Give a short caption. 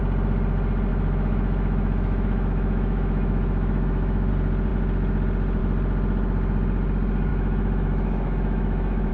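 Tractor engine running steadily.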